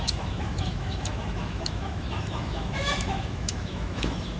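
Chickens clucking in the background, with a short call about three seconds in, and a few sharp clicks, the loudest just after the start.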